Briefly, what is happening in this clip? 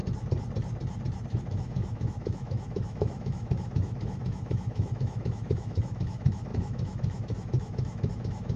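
Small wooden motorboat's engine running steadily under way, a constant low, evenly pulsing chug.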